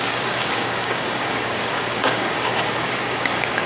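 A steel ruler being handled and repositioned against a foam-board wing: one sharp click a little past halfway, then a few faint ticks near the end, over quiet room tone.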